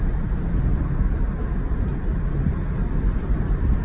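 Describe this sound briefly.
Steady rumble of a Mazda car cruising, with road, tyre and engine noise heard from inside the cabin.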